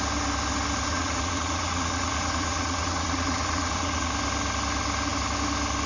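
Airbrush hissing steadily as it sprays paint through a mesh net onto a metal spoon lure blank, over a steady low hum.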